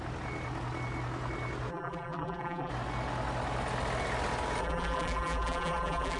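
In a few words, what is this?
diesel engine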